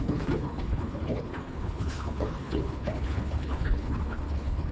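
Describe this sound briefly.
Wind rumbling steadily on the microphone over water lapping around a small boat, with scattered small clicks and knocks.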